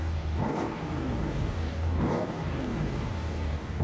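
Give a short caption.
Mercedes-Benz CLS63 AMG V8 revved again and again while standing, about a dozen short blips, with pops and crackles from the exhaust as the revs fall, the sign of an ECU tune for overrun pops.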